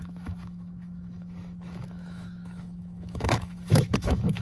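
Plastic clicks and knocks of a wiring connector being handled and plugged into a small interior light housing in a Tesla Model 3's trim: one click at the start, then a cluster of clicks from about three and a half seconds in, over a steady low hum.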